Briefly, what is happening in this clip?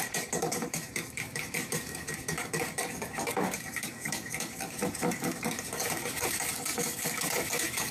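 Egg-and-milk custard being whisked briskly in a stainless steel bowl.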